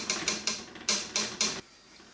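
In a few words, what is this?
spoon on pot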